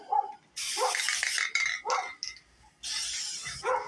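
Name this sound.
spray paint can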